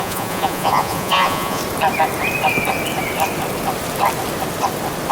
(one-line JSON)
{"title": "Lac de Mondely, La Bastide-de-Sérou, France - Mondely Lake", "date": "2018-03-20 12:20:00", "description": "Around the Monday Lake, birds, rain… zoom H6", "latitude": "43.05", "longitude": "1.44", "altitude": "389", "timezone": "Europe/Paris"}